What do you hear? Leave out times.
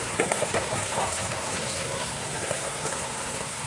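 Koi feeding at the pond surface.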